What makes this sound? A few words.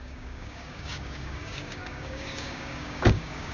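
radiator fan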